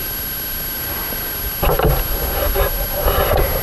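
Handling noise from a small camera being picked up and turned: quiet for the first couple of seconds, then a few soft knocks with rustling between them, the sharpest knock near the end.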